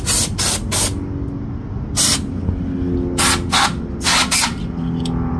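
Aerosol brake cleaner sprayed from the can in about ten short hissing bursts, in quick clusters.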